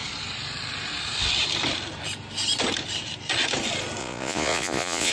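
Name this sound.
RC truck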